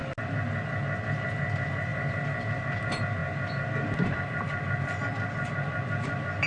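A steady mechanical hum from a running kitchen appliance, with several tones held throughout. A few light knocks of a knife on a wooden cutting board come in the second half.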